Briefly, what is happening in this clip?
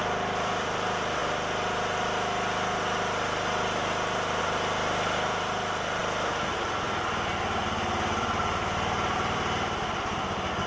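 Riding mower's freshly installed replacement engine running steadily on its first start.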